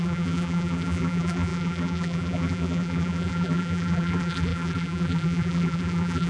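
Steady cabin drone of a Boeing 777-236ER with both engines running at idle: an even low hum with a thin, steady high whine above it.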